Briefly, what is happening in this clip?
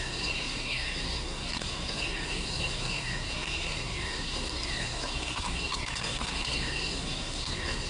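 Night-time insect chorus: several steady, high-pitched trills.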